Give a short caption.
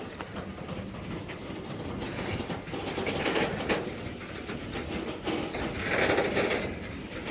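Freight train of container and tank-container wagons rolling past slowly as it departs, with wheels clicking and clanking over the rail joints.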